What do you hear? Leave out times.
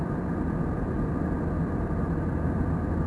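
Steady, loud cabin noise of an airliner in flight: engine drone and rushing air heard from a window seat, with a constant low hum underneath.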